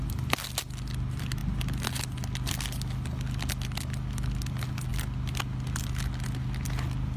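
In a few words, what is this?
plastic wrapper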